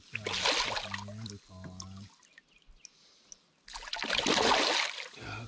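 A hooked fish splashing and thrashing at the water's surface beside a canoe, in two bursts: one about half a second in and a longer one from about three and a half seconds in.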